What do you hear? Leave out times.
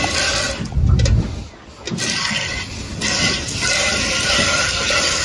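Milk squirting from a sheep's teats into a steel pail during hand milking: a steady frothy hiss of streams hitting milk foam.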